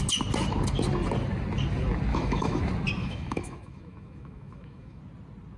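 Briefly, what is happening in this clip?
Tennis ball being struck by rackets and bouncing on a hard court during a practice rally.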